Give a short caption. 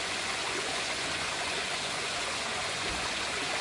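Small waterfall spilling down stacked stone ledges into a pond: a steady rush and splash of falling water.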